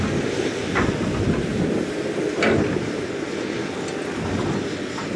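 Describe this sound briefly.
Kobelco crawler excavator's diesel engine running steadily under working load as it digs and swings soil, with a few sharp metallic clanks spread through.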